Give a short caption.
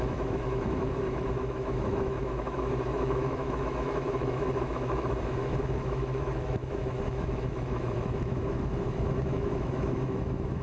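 Small quadcopter drone's motors and propellers whining steadily in flight, heard from the camera mounted on it.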